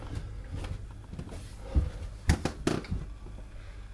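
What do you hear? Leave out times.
Footsteps of a man walking down carpeted stairs and across a room: a few soft, irregular thuds with sharper clicks among them, over faint room hiss.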